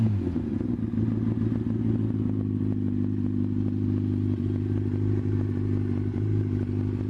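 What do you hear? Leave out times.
A 2004 Yamaha R6's 600 cc inline-four running through a GYT-R exhaust.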